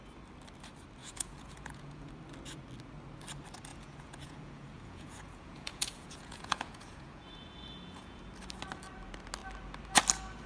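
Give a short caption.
Small cardboard model box being handled and opened.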